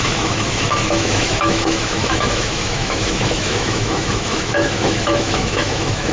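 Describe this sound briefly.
Onions, ginger-garlic paste and green chillies sizzling steadily in hot oil in a pan while being stirred with a wooden spoon, with scattered sharp clicks throughout.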